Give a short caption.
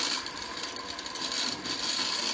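Nut-bolt assembly machine running: steel nuts rattling and clinking as they are shaken along its vibrating tray and chute, over a steady machine buzz. The clatter drops away briefly several times, between threaded rods being fed in.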